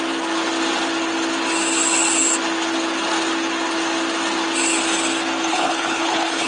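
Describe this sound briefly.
Metal lathe running with a steady hum while the tool takes short cuts across a spinning aluminium pulley, shaping its crowned flat-belt surface.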